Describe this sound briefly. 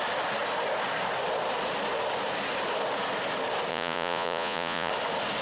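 Container wagons of a freight train rolling past close by at speed: a steady, loud rolling noise of steel wheels on the rails, with frequent clicks from the wheels.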